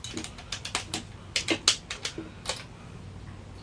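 Drill chuck being worked by hand to release a quarter-inch bit: a run of faint, irregular clicks that stops near the end.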